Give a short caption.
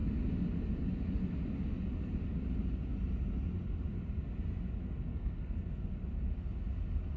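Freight train cars rolling past a grade crossing.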